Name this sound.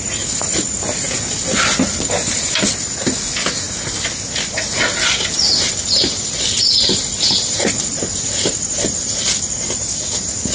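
sheep eating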